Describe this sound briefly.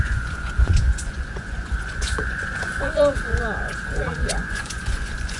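A steady high-pitched drone, typical of a chorus of insects, under low rumble and knocks of wind on the microphone.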